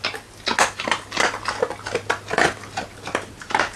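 A dog crunching and chewing hard, crunchy dog treats, a quick run of irregular crisp crunches.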